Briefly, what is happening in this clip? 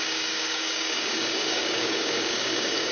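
Benchtop 9x20 CNC metal lathe running a turning cycle on a spacer.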